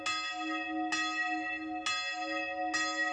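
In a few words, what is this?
church bell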